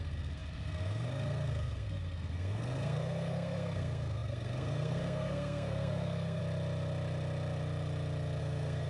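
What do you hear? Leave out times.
Fully built Briggs & Stratton Vanguard V-twin (cam, pistons, roller rockers, headwork) on race fuel, running just after a cold start.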